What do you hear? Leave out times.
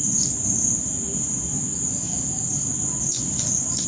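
A few faint clicks as small plastic and metal parts of a power-tool trigger switch are handled and fitted into the switch body by hand.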